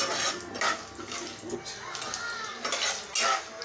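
A spoon scraping and clinking against a steel kadai as peanuts and chana dal are stirred in oil, with several sharp clinks at irregular moments, the loudest near the end.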